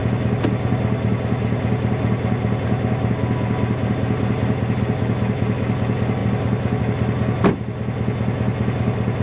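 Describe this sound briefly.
GMC Yukon Denali's V8 idling steadily through a new, loud aftermarket exhaust.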